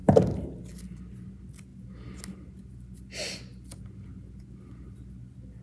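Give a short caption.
Craft materials being handled on a tabletop: scissors, a paper frame and a strip of foam tape.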